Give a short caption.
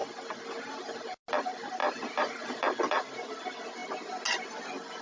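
Metal fork tines clicking against a ceramic plate while pressing down the edges of a rolled bread slice to seal it.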